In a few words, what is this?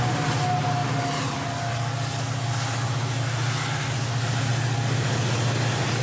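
diesel train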